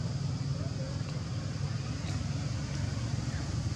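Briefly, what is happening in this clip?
Steady outdoor background noise: a low, engine-like rumble with indistinct voices.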